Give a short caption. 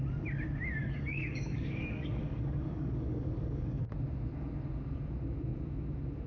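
Twin-engine jet airliner passing low overhead, its engines a steady low drone.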